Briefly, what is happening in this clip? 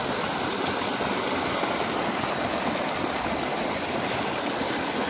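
Shallow mountain stream running over rocks and small cascades: a steady wash of water noise.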